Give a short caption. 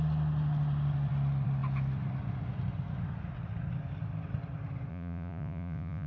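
Hawker Hurricane Mk I's Rolls-Royce Merlin III V12 engine with a steady drone on approach, its pitch falling as it comes in to land and settling lower and quieter.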